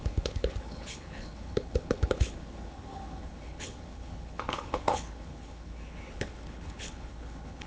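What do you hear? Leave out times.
Soft slime being poked and pressed by fingers, giving faint, scattered small clicks and pops.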